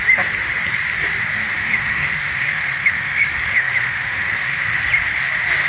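Flock of young white ducks giving scattered short, high peeps, about a dozen over a few seconds, above a steady high-pitched drone.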